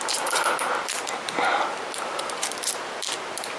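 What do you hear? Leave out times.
Clear plastic packaging being handled as a Bluetooth headset is worked out of its tray: faint scattered clicks and rustles.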